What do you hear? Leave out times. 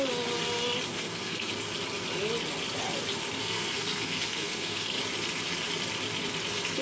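Floured fillets frying in hot oil in a frying pan: a steady sizzle.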